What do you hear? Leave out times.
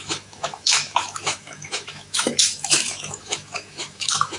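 A person eating close to the microphone: irregular chewing, biting and wet mouth clicks.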